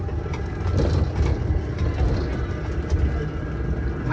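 Small electric ride-on train running along its track: a steady low rumble with light clatter from the cab. Near the end a high, steady squeal sets in.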